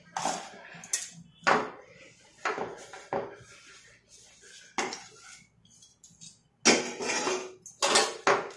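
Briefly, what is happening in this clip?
Hands rubbing and mixing roasted besan and powdered sugar in a wide steel pan: repeated scraping strokes of fingers and crumbly mixture against the metal, irregular.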